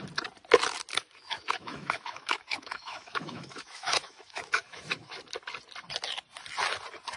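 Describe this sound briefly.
Giant panda chewing on a bamboo stalk: a quick, irregular run of sharp cracks and crunches with duller munching between them.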